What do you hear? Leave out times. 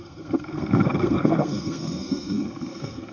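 Scuba breathing heard underwater.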